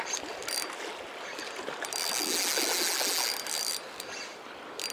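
Spinning reel being cranked to retrieve the line, its gears whirring and clicking, louder for about two seconds in the middle. A river runs over stones underneath.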